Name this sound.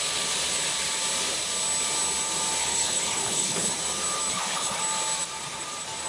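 vacuum cleaner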